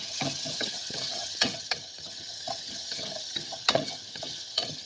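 Wooden spoon stirring garlic, onion and bell pepper frying in oil in an aluminium pot: a steady sizzle with many irregular knocks and scrapes of the spoon against the pot.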